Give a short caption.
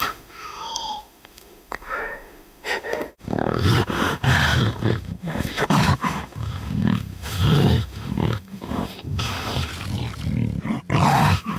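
Animal calls.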